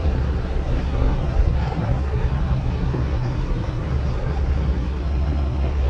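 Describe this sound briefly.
Steady low rumble of city street noise, with traffic in the background.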